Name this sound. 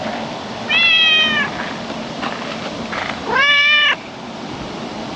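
cat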